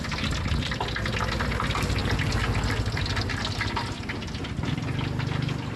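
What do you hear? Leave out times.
Hot oil sizzling and crackling in a metal pot as flat round cakes deep-fry, with a few sharp clicks along the way.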